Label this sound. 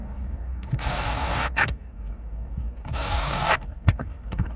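cordless screwdriver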